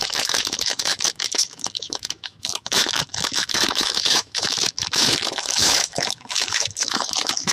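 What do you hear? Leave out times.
Foil trading-card pack wrapper being crinkled and torn open by hand.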